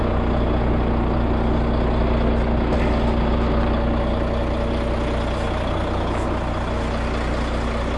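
Volvo FH12 truck's diesel engine running steadily, a constant low hum with a steady droning tone.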